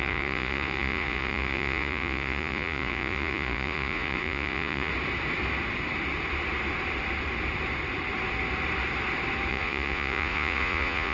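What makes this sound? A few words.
wind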